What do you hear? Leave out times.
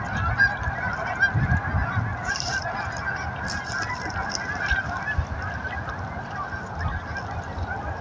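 A large flock of geese calling continuously in flight, a dense steady chorus of honks. A few low thumps stand out.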